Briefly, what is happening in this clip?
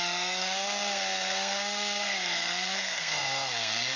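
Stihl two-stroke chainsaw cross-cutting a log. The engine pitch sags again and again as the chain bogs down in the wood and rises between cuts.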